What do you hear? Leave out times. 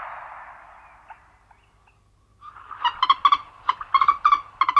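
Common moorhen calling in three separate bouts.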